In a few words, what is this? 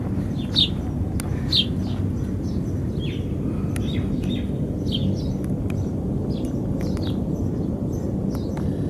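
bird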